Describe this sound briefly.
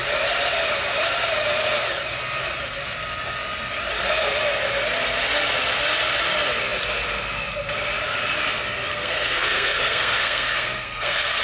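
Radio-controlled scale model Volvo wheel loader working: the whine of its small electric motors and gearing rises and falls in pitch as it drives and moves the bucket, cutting out briefly several times.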